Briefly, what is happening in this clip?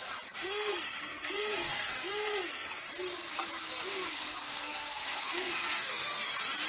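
Huina 580 RC excavator's electric motors whining in many short bursts that rise and fall in pitch as the boom, arm and bucket move, over a steady high hiss of motor and gear noise.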